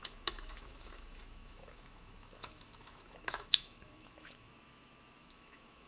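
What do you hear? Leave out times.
Close-miked eating: chewing a soft chocolate cookie, with wet mouth sounds and scattered sharp clicks over a faint steady hum.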